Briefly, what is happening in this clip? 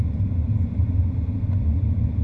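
Steady low rumble inside the cabin of a Boeing 737-800 in flight: engine and airflow noise from its CFM56 turbofans, heard through the window seat.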